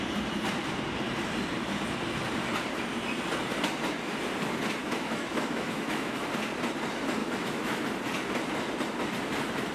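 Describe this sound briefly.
New York City subway train running through an underground station: a steady loud rumble and clatter of steel wheels on the rails, with a faint high wheel squeal at times.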